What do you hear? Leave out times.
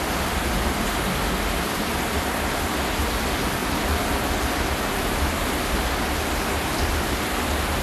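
Steady rain falling, an even hiss with no breaks.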